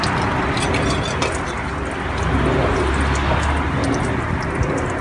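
Water spraying from a garden hose nozzle and splashing onto plants and pavement, a steady noise throughout.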